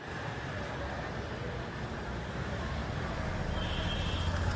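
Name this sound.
traffic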